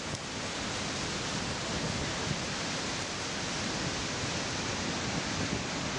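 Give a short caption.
Yellowstone River waterfall in heavy flow: a loud, steady rush of water pouring over the brink and crashing into the spray below.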